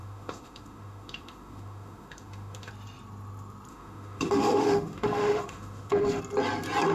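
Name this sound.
spoon stirring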